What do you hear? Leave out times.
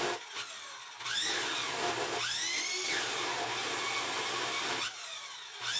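Abrasive chop saw cutting steel plate in several passes. The motor's pitch dips each time the wheel bites into the steel and climbs back as it eases off.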